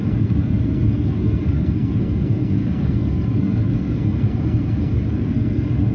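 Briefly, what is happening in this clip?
Steady low rumble inside the cabin of a Boeing 737-800 in flight: the CFM56-7B turbofan engines and air rushing past the fuselage, heard from a window seat just ahead of the wing. The level holds even throughout, with a few faint steady tones over the rumble.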